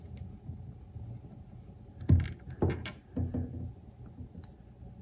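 LEGO bricks being handled and pressed together, with a few soft clicks and knocks against a wooden table about two and a half to three and a half seconds in.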